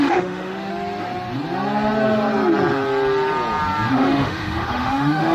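Many freshly weaned Black Angus calves bawling over one another, the distress calls of calves separated from their mothers. Their overlapping calls rise and fall in pitch.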